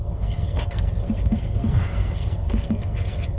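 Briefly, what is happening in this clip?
Steady low rumble inside a car cabin, with scattered light clicks and rubbing from a handheld phone being handled.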